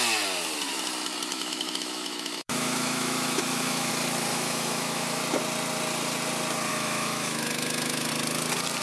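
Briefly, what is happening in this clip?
Chainsaw cutting through a pine log into firewood rounds.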